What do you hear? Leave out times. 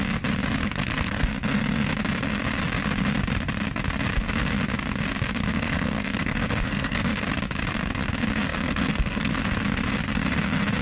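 Daytime aerial fireworks barrage: a dense, unbroken string of shell bursts and crackling reports.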